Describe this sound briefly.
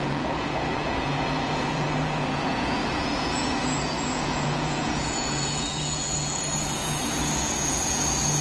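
KTX high-speed train pulling in along the platform and rolling slowly past to a stop, with a steady low hum and rumble.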